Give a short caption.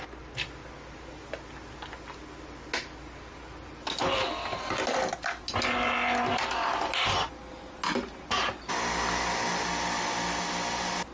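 Kitchen sounds of making an iced coffee.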